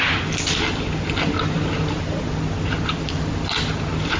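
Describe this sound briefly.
A person biting into and chewing a cheeseburger with lettuce, pickle and tomato on a bun, with wet crunching and chewing.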